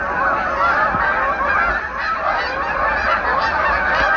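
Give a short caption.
A large flock of geese honking, many calls overlapping in a continuous chorus that grows steadily louder.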